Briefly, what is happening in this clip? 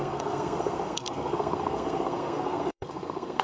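A steady mechanical hum with a low held tone over background noise.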